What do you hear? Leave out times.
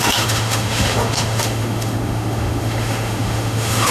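A person biting into and chewing a ningyo-yaki, a small soft cake.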